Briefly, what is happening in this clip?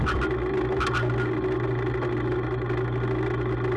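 Tractor engine running close to the microphone.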